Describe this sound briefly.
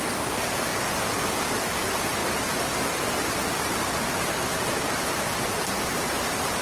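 Water rushing steadily through a breach opened in a beaver dam, a constant foaming flow pouring through the gap.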